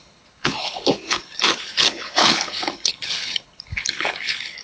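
Crunching of ripe watermelon flesh being cut and broken apart, a quick irregular series of about a dozen crunches.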